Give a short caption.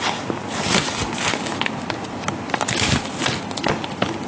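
Glossy stickers being peeled off a sticker sheet and handled, with irregular crinkles and sharp crackles of the stiff paper throughout.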